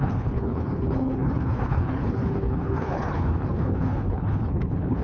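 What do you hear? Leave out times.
A car driving along a road.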